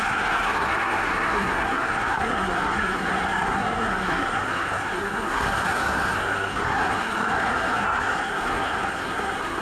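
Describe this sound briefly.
Motor vehicle engine running steadily at idle.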